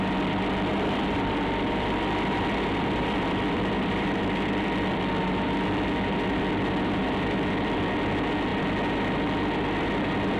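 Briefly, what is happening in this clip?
Case 446 garden tractor's 16 hp Onan twin-cylinder engine running loud and steady under throttle, with the mower deck engaged and cutting grass. A steady high whine sits over the engine note.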